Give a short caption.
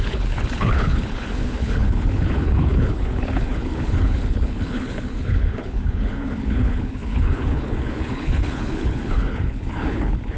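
Mountain bike riding fast down a dirt trail: wind buffeting the microphone over the rolling of the tyres, with occasional knocks as the bike hits bumps.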